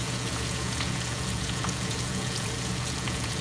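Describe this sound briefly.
Sliced onion and ginger sizzling in hot oil in a wok while a spatula stirs them, with faint crackles and a steady low hum underneath.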